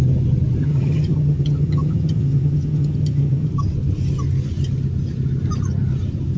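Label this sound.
car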